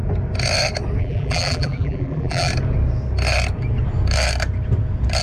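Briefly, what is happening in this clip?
Shimano Tiagra 130 lever-drag reel being cranked.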